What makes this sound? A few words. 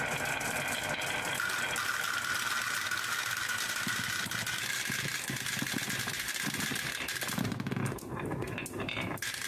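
marbles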